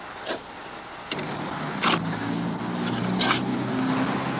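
Shovel digging into lawn soil: three short scraping strokes, spaced about a second and a half apart. A steady low hum joins about a second in.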